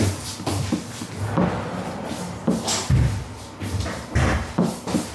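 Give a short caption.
Irregular knocks and thumps of someone moving about indoors, like footsteps and things being handled.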